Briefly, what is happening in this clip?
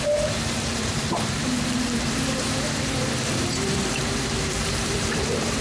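Pen shell clams, shrimp, meat and vegetables sizzling steadily on a hot tabletop griddle.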